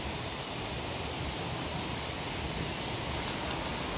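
Steady hiss with a faint low rumble from a ČD class 810 diesel railcar creeping away from the platform at walking pace on departure.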